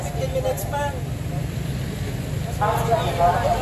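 Bystanders talking in short bursts over a steady low rumble of street traffic.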